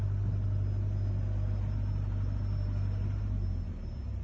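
A 62.5 kVA diesel generator set in a soundproof acoustic enclosure running steadily with a low, even hum. The hum drops away and grows quieter near the end.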